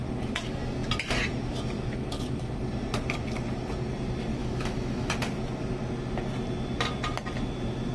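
A metal spoon scraping and clinking against metal pans as a cooked, chunky liver mixture is scooped from a skillet into a small saucepan, in scattered short knocks, over a steady low hum.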